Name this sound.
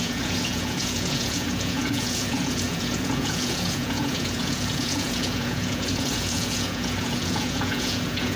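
water tap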